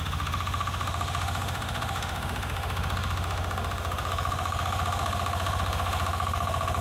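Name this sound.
tiller engine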